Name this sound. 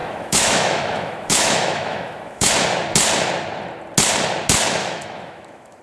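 pistol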